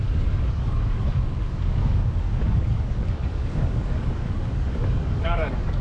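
Wind buffeting the microphone, a steady low rumble, at a windy riverside with choppy water; a voice is heard briefly near the end.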